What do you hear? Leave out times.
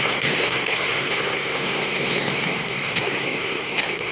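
Ambient background: a steady faint hiss and low hum, with scattered small clicks and rustles.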